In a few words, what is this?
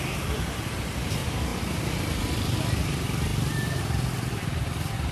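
traffic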